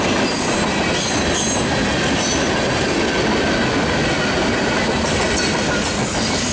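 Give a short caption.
Norfolk Southern mixed freight train's cars rolling past close by: a steady rumble and clatter of steel wheels on the rails. High-pitched wheel squeal comes and goes over it.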